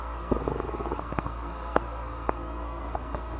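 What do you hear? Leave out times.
Steady electrical hum and hiss of background recording noise, with scattered faint clicks.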